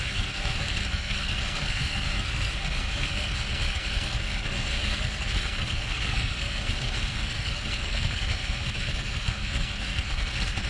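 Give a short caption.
Motorcycle engine running steadily at cruising speed, under a heavy, constant rush of wind on the microphone.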